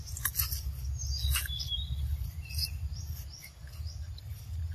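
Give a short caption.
Long-tailed macaque crunching bites of raw cucumber, giving scattered crisp snaps over a steady low rumble. A few short, high chirps sound now and then.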